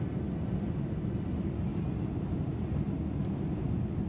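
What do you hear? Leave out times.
Cabin noise inside a Boeing 747-400 on its approach: a loud, steady low rumble of engines and airflow, with a few faint steady tones above it.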